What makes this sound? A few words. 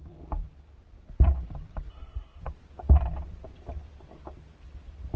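kayak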